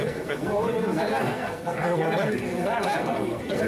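Crowd chatter: several people talking at once, overlapping, with no single voice standing out.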